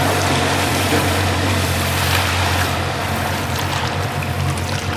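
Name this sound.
jet boat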